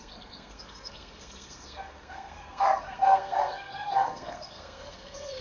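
Three-week-old Cocker Spaniel puppy squeaking and whimpering several times, short high cries bunched together about halfway through. Small birds chirp in quick high runs.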